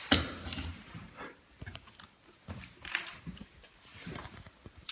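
Irregular footsteps and scuffs on a debris-strewn floor, with rustling handling noise; a sharp knock about half a second in is the loudest.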